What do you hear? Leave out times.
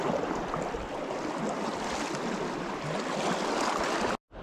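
River water flowing and rippling past the bank, a steady rush with no break.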